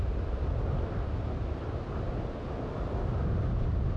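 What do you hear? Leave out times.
Rushing water of a river rapid, a steady noise, with wind buffeting the microphone.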